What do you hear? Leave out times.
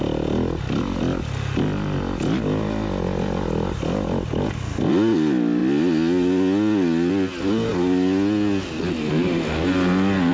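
Dirt bike engine being ridden hard, its revs rising and falling over and over with throttle and gear changes.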